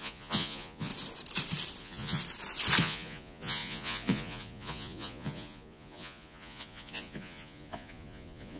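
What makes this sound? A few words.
plastic sheet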